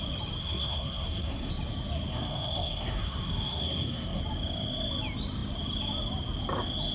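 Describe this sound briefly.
Steady insect chorus, a high, evenly pulsing chirring that carries on throughout.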